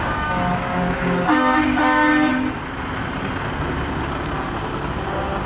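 Vehicle horn honking twice in quick succession about one and a half seconds in, over the steady low rumble of parade vehicles running past.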